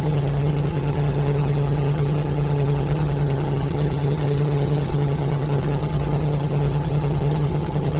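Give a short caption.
Semi truck's diesel engine running steadily at highway speed, heard from inside the cab: a strong, even low hum with road noise and no change in pitch.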